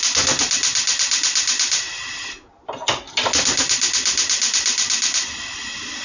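Gas stove's electric igniter clicking rapidly, several clicks a second, in two runs of about two seconds with a short pause between, as the burner knob is turned and held. After each run a steady soft hiss of the gas burner follows.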